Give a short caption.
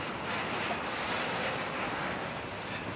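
Freight train of loaded bogie tank wagons rolling past: steady steel-wheel rumble with repeated clicks as the wheels cross rail joints.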